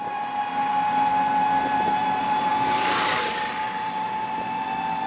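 Moving passenger vehicle heard from inside its open-sided cabin: a steady drivetrain whine at one pitch over road and wind noise. A rush of noise swells about halfway through, then eases.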